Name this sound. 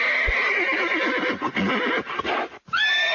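horse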